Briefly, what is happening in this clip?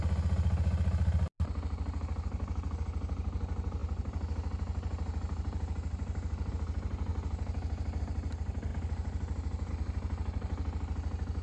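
BMW F650GS's 652 cc single-cylinder four-stroke engine running at a steady idle, warming up after a cold start.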